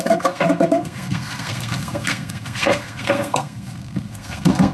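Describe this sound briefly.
Intermittent knocks, taps and rustling of hand work as an undermount sink is pushed up into place under a granite countertop and pressed down.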